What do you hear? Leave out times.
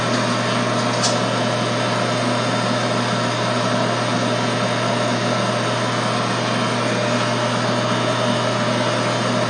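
Electric hair clippers running with a steady, even buzz.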